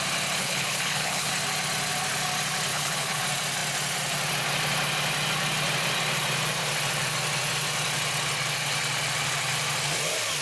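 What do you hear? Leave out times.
Yamaha R1M's crossplane inline-four engine idling steadily.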